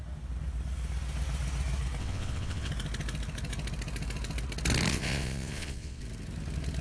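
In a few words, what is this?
motorcycle exhaust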